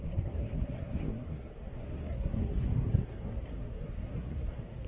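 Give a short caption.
Wind buffeting the microphone of a camera on a moving bicycle, over low tyre rumble on asphalt.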